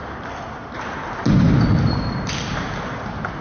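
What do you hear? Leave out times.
Table tennis ball clicking off bats and table in a rally, a few sharp ticks.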